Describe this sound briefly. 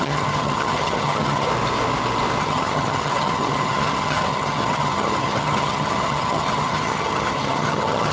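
Kitchen faucet running steadily into a stainless-steel sink as a cat drinks from the stream.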